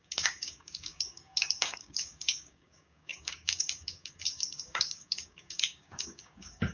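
Washed banana flower florets being handled in a plate: irregular crisp crackles and light clicks, with a short pause about two and a half seconds in.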